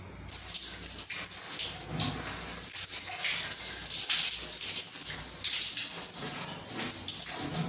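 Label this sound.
shower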